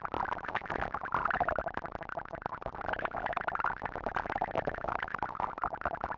LIQUID PLASTIC
sound created using a sampler and effects